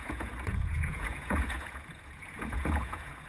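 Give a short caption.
C1 sprint canoe paddled at race pace.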